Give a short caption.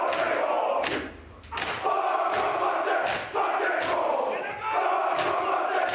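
A group of men chanting a haka in unison, shouting the words in a strong rhythm punctuated by sharp slaps.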